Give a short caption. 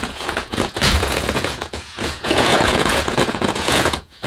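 Crinkling and rustling of a large toy's packaging being handled and opened.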